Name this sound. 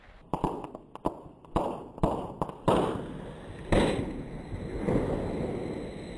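chemical explosion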